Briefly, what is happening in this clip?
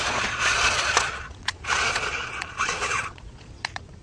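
Small electric drive motors of a toy remote-control wheel loader whirring, with its rubber tyres crunching over loose gravel, in several stretches broken by abrupt cuts.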